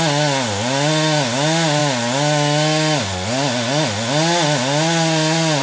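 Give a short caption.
Chainsaw starting, idling with one brief rev.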